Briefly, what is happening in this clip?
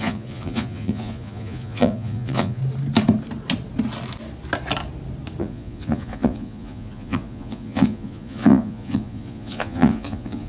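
Slime being stretched and squeezed by hand, giving off irregular crackling pops and clicks, with a faint steady low hum underneath.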